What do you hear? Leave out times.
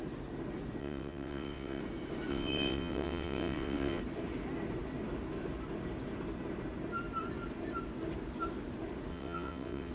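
Train rolling slowly in to a stop, its rumble growing louder.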